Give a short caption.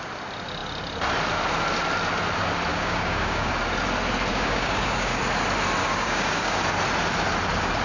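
Bus running with a steady noisy drone and a low hum.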